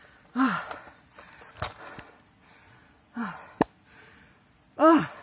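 A man breathing hard and out of breath, with voiced groaning exhales three times, about a second, three and four and a half seconds in, and noisy breaths between them: exhaustion after a steep uphill climb. Two sharp clicks come in between.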